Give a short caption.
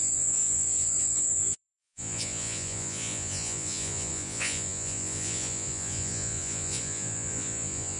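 Insects droning in one steady high-pitched note.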